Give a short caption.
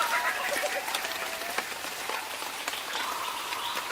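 Steady rain with a bird calling over it.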